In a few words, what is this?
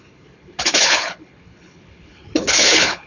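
shovel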